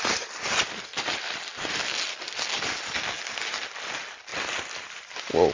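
Plastic bubble wrap rustling and crinkling as it is pulled open by hand, a busy run of irregular crackles.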